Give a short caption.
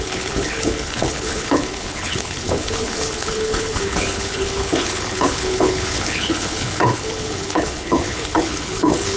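Chopped onions sizzling in hot oil in a large pan, the onions just starting to fry. A wooden spatula stirs them, knocking and scraping against the pan.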